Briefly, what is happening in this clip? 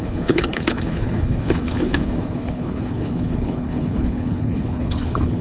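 Small fishing boat on the water: a steady low motor hum over a bed of water and wind noise.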